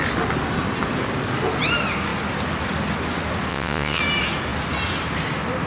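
Two short, high-pitched animal calls, one arching up and down about two seconds in, a second wavering one about four seconds in, over a steady background rumble.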